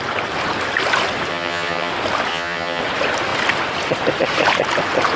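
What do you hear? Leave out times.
Steady rush of shallow creek water.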